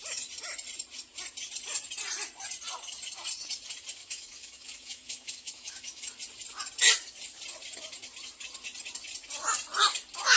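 Little egret chicks calling in the nest: a steady run of short, soft calls, with a louder harsh call about seven seconds in and three or four more close together near the end.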